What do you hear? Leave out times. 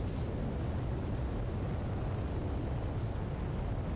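Steady road and wind noise from a 2018 Nissan Armada SUV driving, an even rumble and rush that does not change.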